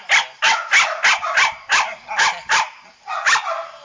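A dog barking rapidly, about three barks a second in a steady run, with a short break and then two more barks near the end.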